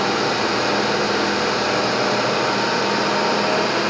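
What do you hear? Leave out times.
Ford 4.2-litre V6 engine of a 2001 F-150 running, its revs raised gradually by opening the throttle plate by hand.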